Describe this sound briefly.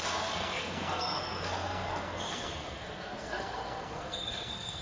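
Badminton play on a hardwood gym floor.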